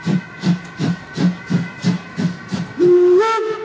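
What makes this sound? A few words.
steam locomotive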